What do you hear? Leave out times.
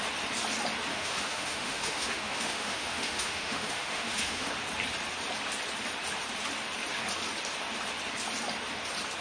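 Steady drizzle falling on leafy plants, with many scattered sharp drip ticks over an even patter.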